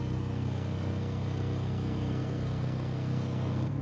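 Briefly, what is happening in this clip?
Small outboard motor on a dinghy running steadily.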